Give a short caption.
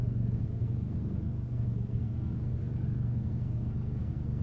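Boat's engine running steadily, a low rumble heard from inside the cabin of a Buckingham 25 cruiser, with a few faint knocks.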